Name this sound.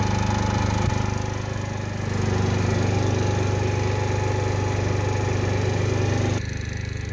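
scooter engine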